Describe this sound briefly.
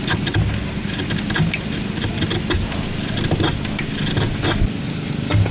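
Steel chisel pushed by hand into a hardwood block, paring out a joint: irregular crisp crunches and clicks as the wood fibres shear and shavings curl off, over a steady low background hum.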